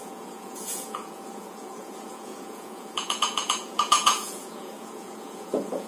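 A small steel cup clinking against the rim of a drinking glass as salt is tipped and tapped out of it, in two quick runs of taps about two and a half and three and a half seconds in. There is a soft knock near the end.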